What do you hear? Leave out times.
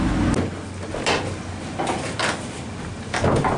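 A door being handled.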